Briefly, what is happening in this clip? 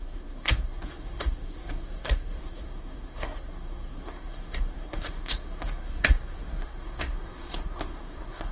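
2014 Panini Prizm football cards being flicked off a hand-held stack and dealt onto piles on a table.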